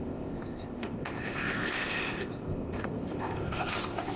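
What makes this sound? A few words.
room noise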